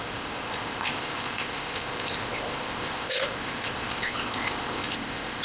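Scattered small drips and clicks from wet soaked broad beans in a pressure cooker pot, with one sharp click about halfway through.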